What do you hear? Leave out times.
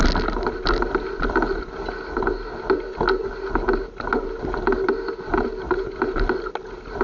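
Mountain bike descending a rough, rocky forest trail: a continuous irregular rattle and clatter of the bike and tyres over stones and roots, with a steady hum underneath.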